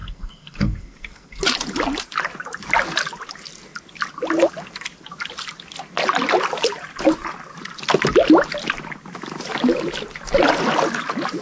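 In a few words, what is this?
canoe paddle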